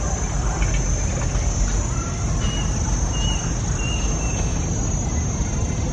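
Garden ambience: a steady high insect drone, like crickets, with a few short bird chirps about halfway through, over a low rumble.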